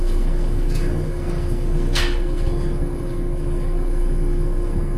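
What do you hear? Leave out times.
JR 107 series electric train standing at a station, its onboard equipment giving a steady hum over a low rumble.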